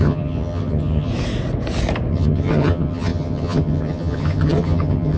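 A paper booklet being opened and handled, its pages rustling and flicking, with a few sharp clicks spread through.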